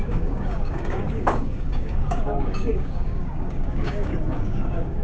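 Dining-room ambience: background chatter of other diners with a few short clinks of cutlery on crockery, one sharper clink about a second in.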